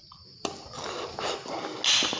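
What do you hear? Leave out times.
Close-miked eating sounds: crispy fried chicken crunching and chewing in irregular sharp bites.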